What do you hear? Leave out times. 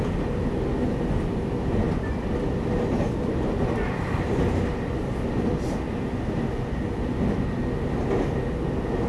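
Cabin running noise of a Taiwan Railways EMU800 electric multiple unit at speed: a steady rumble of wheels on rail, with scattered sharp clicks as the wheels pass rail joints.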